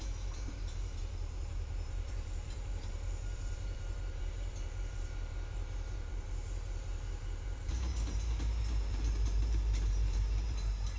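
Freight cars of a rail train loaded with quarter-mile continuous welded rail rolling slowly past: a steady low rumble of wheels on track, with faint thin high tones above it. The rumble steps up abruptly about seven and a half seconds in.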